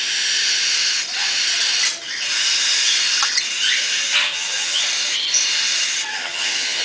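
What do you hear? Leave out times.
Baby cockatiel chicks giving harsh, high-pitched food-begging calls, nearly continuous with brief breaks.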